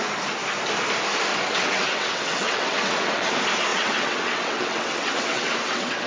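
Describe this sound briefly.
Shop-made trolley rolling along overhead steel Unistrut channel with a shop vac hanging from it: a continuous metallic rolling clatter.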